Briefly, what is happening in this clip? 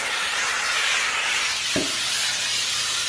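Vapor steam cleaner blowing steam through its hose tool, a loud steady hiss.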